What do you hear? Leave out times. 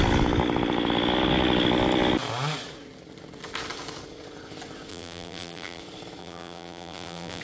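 Two-stroke chainsaw running at high speed.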